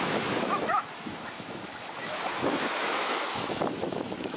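Small waves washing onto a sandy beach, with wind on the microphone, and a dog giving a short call about a second in.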